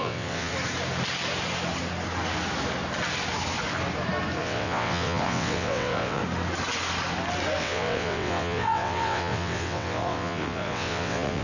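Ice hockey game in an indoor rink, heard from the stands: spectators' voices chattering over a steady low hum, with a few sharp clacks from sticks and puck on the ice.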